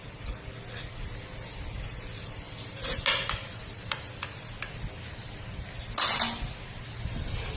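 A large kitchen knife cuts down through watermelon on a plate, and its blade knocks sharply against the plate twice, about two and a half and five and a half seconds in. A few lighter taps come between the two knocks.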